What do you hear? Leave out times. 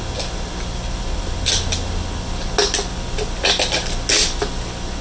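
Scattered light metallic clicks and taps of a lock pick and tension wrench working the pins of a small pin-tumbler lock cylinder held in a vise.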